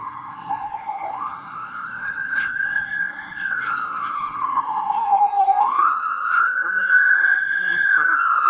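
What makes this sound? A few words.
fire engine siren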